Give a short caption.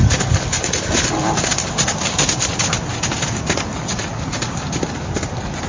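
Horse trotting on sand arena footing.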